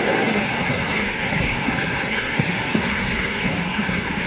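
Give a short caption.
EP20 dual-system electric locomotive and its passenger coaches passing at speed.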